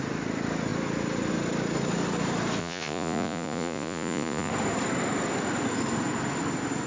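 Outdoor background: a steady high-pitched whine over a low rumbling haze, with one sharp click about two and a half seconds in.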